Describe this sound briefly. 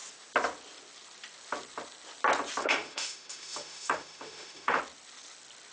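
Old English Sheepdog nosing and pawing a lemon around a tile floor and against a wooden cabinet.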